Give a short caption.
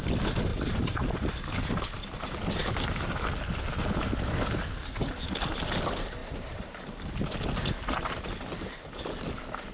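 Wind buffeting the microphone while a mountain bike rides a rough trail, with a steady low rumble and frequent rattles and knocks from the bike over the ground.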